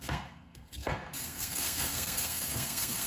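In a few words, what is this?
knife chopping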